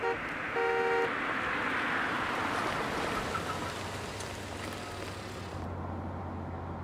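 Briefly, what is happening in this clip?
A car horn sounds over the rush of passing traffic.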